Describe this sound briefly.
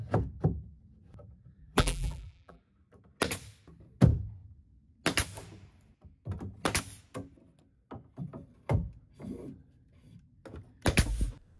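A DeWalt pneumatic nailer firing into wood framing and siding: sharp single cracks at irregular intervals, mixed with knocks and thumps of boards being handled and set in place.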